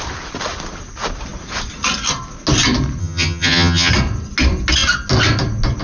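Metal dog box door on the back of a pickup being unlatched and opened. From about two and a half seconds in, the latch and door clank and rattle in a quick run of sharp knocks.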